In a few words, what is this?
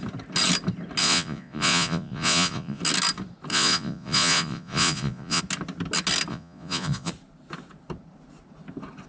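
ratchet wrench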